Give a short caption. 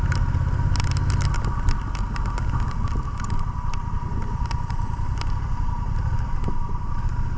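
Honda Rebel 1100's parallel-twin engine running at low speed, with a steady high whine and scattered sharp clicks of raindrops striking the camera.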